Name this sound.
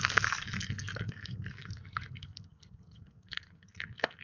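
pouring liquid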